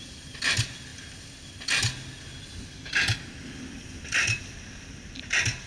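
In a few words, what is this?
pile driver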